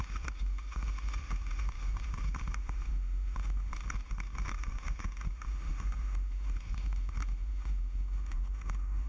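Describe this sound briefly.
Mountain bike riding fast down a dirt singletrack, heard from a bike-mounted camera: a heavy, loud rumble of wind buffeting the microphone, with a constant clatter of small knocks and rattles as the bike jolts over the trail.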